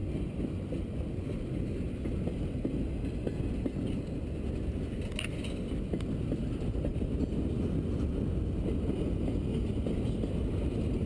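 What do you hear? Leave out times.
A CSX freight train's chime horn sounds a short blast.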